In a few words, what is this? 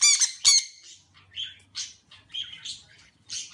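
parrot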